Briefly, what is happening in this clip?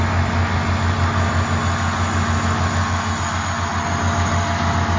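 Diesel engine of a County four-wheel-drive tractor pulling a plough under load, growing steadily louder as it comes closer.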